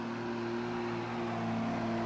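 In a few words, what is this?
truck engine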